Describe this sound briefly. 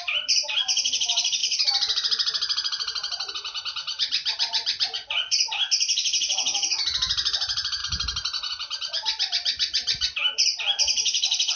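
Eurasian tree sparrow's long, rapid, buzzing chatter ('nyerecet'), played as a training track for caged long-tailed shrikes to copy.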